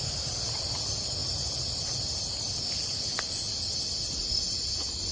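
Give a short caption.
Steady high-pitched chirring of insects, a continuous pulsing drone.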